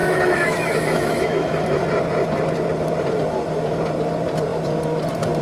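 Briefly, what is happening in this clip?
Luffing tower crane's drive machinery running with a steady mechanical hum.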